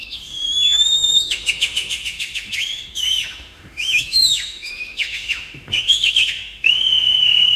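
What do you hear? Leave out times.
Bird imitation whistled with the mouth: a fast run of high chirps, trills and warbling pitch glides.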